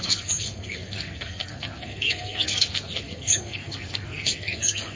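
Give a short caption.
A flock of budgerigars chattering, a dense stream of short high chirps and twitters without pause.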